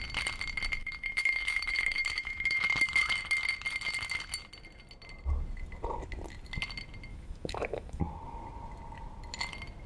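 Ice cubes rattling and clinking against the sides of a cut-crystal drinking glass, the glass ringing through the first half. Sparser, softer clinks follow as the glass is tipped to the mouth.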